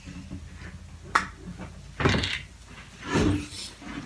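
Aerosol can of shaving cream being handled and shaken: a sharp click about one and a half seconds in, then two short noisy bursts about a second apart.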